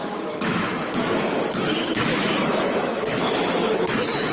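A basketball bouncing on a court several times at an irregular pace, with a few short high squeaks and a steady hall murmur behind.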